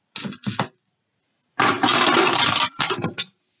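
Small toys clattering against each other and the metal sides of a tin case as a hand rummages through it. There are two soft knocks at first, then a louder clatter from about two seconds in that lasts around a second and a half, with one sharp knock in the middle.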